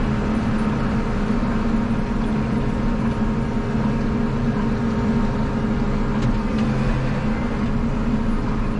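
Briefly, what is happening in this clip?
Engine of a snow-blowing machine running steadily at a constant speed while clearing snow.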